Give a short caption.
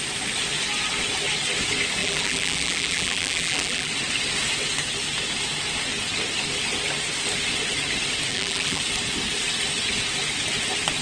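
Chicken pieces sizzling steadily in hot oil in a frying pan, nearly done frying. A few light clicks of the spatula against the pan.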